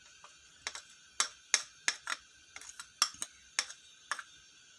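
Metal spoon clinking against a small ceramic bowl while chopped coriander is scraped out: about a dozen sharp, irregular taps.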